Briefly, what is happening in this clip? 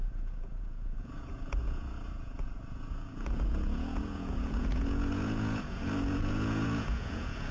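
Quad bike (ATV) engine running under a rider on a dirt road, its pitch rising and falling repeatedly as the throttle is worked, over a steady low wind rumble on the microphone.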